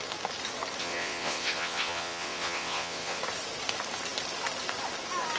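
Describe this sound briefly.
Steady outdoor hiss in woodland, peppered with scattered ticks and crackles.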